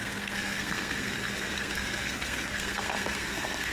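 Sausages sizzling faintly on a griddle plate heated by an alcohol burner, with a few small crackles about three seconds in.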